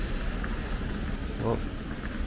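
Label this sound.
wind noise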